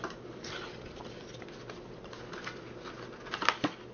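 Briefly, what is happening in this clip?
Handling of a small paperboard box and its inner insert as it is slid out: light rustling and scraping.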